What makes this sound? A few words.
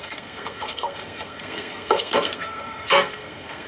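chain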